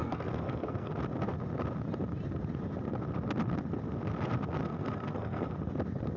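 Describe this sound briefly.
Steady road and wind noise of a vehicle driving at highway speed, with wind buffeting the microphone at the side window and a steady high whine.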